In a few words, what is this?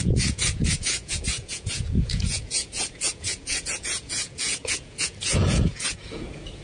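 spray can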